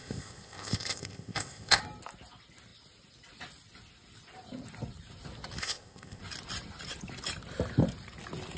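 Wet squelching and scattered soft clicks as a hand squeezes and stirs soaked food pieces in a bowl of liquid. The sharpest click comes about one and a half seconds in.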